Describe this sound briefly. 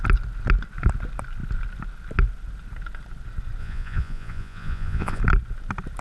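Mountain bike riding over a rocky gravel track: irregular knocks and rattles as it jolts over stones, over a steady high hum.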